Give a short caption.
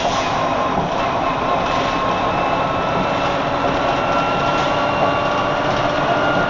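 1999 Nova Bus RTS-06 transit bus running, its Detroit Diesel Series 50 four-cylinder diesel and ZF Ecomat HP-592C automatic transmission giving a steady drone.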